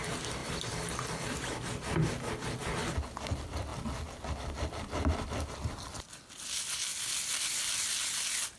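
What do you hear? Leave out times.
A small rubber tyre being washed by hand in a plastic tub of soapy water.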